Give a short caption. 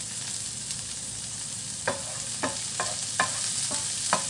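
Ginger, garlic and spring onion sizzling in hot oil in a frying pan, a steady hiss.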